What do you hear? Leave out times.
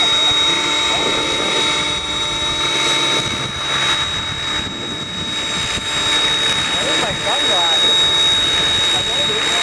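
Align T-Rex 700E electric RC helicopter flying overhead: a steady high whine from its motor and gears over the rush of the rotor blades.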